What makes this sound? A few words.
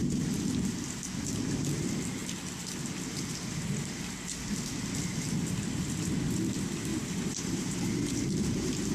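thunderstorm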